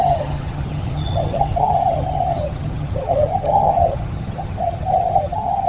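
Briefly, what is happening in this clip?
Doves cooing: a long run of short, low coo notes in quick phrases, repeated with brief pauses, typical of a dove's bowing-coo display.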